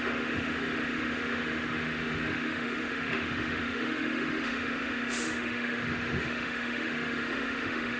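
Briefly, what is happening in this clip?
Electric fan running with a steady hum and whir, with a few faint light ticks over it.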